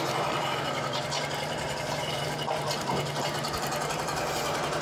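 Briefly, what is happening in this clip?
Small engine of a hydraulic rescue-tool power unit running steadily during a vehicle extrication.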